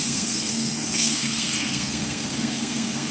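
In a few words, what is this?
frying food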